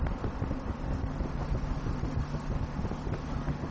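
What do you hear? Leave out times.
A car in motion: a steady engine hum with rough, irregular low road rumble.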